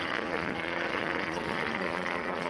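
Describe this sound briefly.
Aerobatic biplane's piston engine and propeller droning overhead during a smoke-trailing climb.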